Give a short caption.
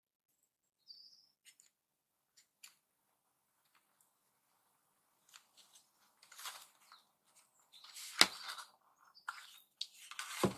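Loose paper sheets and a card cover being handled.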